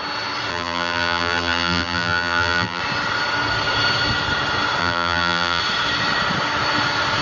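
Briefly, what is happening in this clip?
Boeing 747-400's four turbofan engines running at taxi power.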